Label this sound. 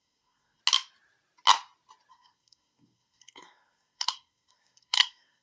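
pop tube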